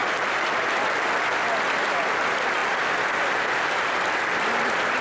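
Large stadium crowd applauding, a loud, steady mass of clapping with voices mixed in.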